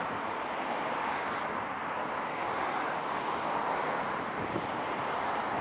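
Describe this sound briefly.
Steady road-traffic noise from cars passing close by.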